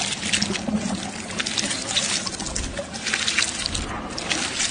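A trickling, watery sound full of small crackles.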